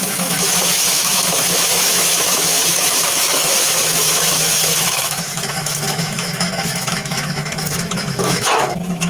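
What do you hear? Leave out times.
Small homemade cement mixer, a gas-bottle drum driven by a car wiper motor, running with a steady hum while its load rattles and churns.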